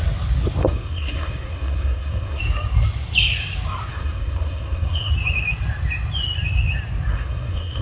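Outdoor ambience: a steady low rumble with scattered short, high bird chirps through the middle and a single click about half a second in.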